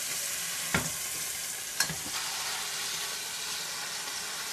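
Meat searing in a stainless steel frying pan, a steady sizzle, with two sharp clicks about a second and two seconds in.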